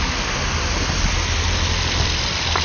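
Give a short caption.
Align T-Rex 470L electric RC helicopter's main rotor and brushless-motor drivetrain coasting down on the ground with power cut by throttle hold: a steady whirring with a faint whine that sinks slowly in pitch as the blades spin down.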